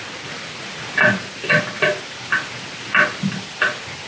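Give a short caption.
About a dozen small, sharp clicks and taps at uneven intervals: hands handling the metal terminal and screw on the electrode end of a glass CO2 laser tube.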